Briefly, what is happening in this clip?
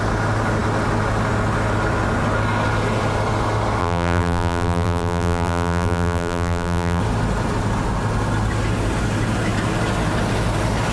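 Bizon Z056 combine harvester at work: its six-cylinder diesel engine and threshing machinery run with a steady, even hum, heard close up from on board the machine.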